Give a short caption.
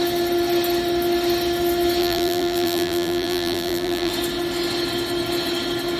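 Heavy CNC lathe turning alloy cast steel in a steady, unbroken cut: a constant tone over even machining noise.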